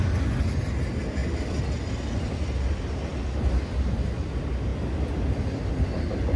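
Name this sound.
freight train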